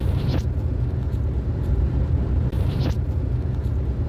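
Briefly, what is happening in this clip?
Steady low rumble of a moving vehicle on the road.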